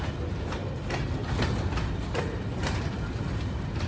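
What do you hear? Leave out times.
Open box wagons of a coal freight train rolling past close by. Their wheels keep up a steady low rumble on the rails.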